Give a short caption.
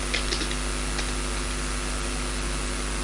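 Computer keyboard keys pressed one at a time, a few scattered clicks with pauses between them, over a steady electrical hum.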